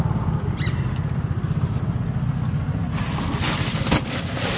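A low steady rumble like a distant engine. From about three seconds in, rustling from bait being handled in the plastic basin and bag, with a single sharp knock a little after four seconds.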